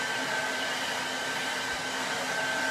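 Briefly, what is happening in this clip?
Handheld hot-air dryer blowing steadily at a high setting to dry paint on a craft piece.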